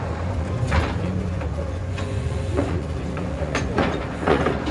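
Truck-mounted borewell drilling rig running steadily with a low machine drone, with several short knocks and clanks from the drill head at irregular intervals.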